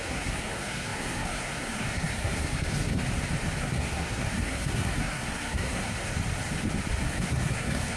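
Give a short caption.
Steady background noise, an even hiss and low hum with no distinct event.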